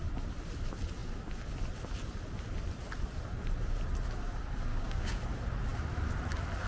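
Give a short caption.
Street ambience: wind rumbling on the microphone over steady road traffic.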